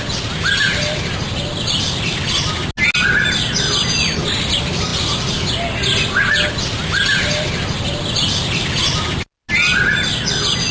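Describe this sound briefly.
Birdsong ambience track.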